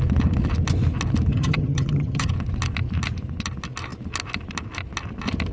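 Car rolling slowly over a cobblestone street, heard from inside the cabin: a low rumble with a dense, irregular run of sharp clicks and knocks from the tyres on the stones.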